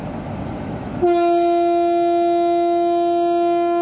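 Horn of a WAP-4 electric locomotive sounding one long, steady blast of about three seconds. It starts about a second in over the noise of the passenger train rolling past.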